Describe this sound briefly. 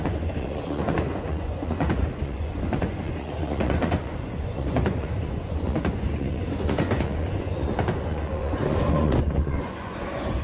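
BNSF double-stack intermodal train rolling past at speed close by.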